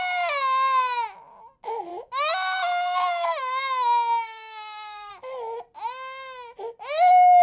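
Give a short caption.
A baby crying in long cries, each one falling in pitch, with short breaks for breath between them.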